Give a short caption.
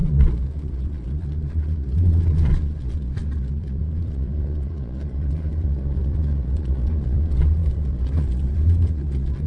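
Steady road noise inside the cabin of a Honda N-VAN kei van driving on a wet road: a low engine and drivetrain rumble with tyre hiss over it, and a few brief louder swells.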